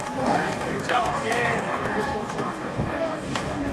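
Indistinct chatter of many overlapping voices from a crowd of spectators and athletes at a track meet, with no single clear speaker. There is a dull thump about three seconds in.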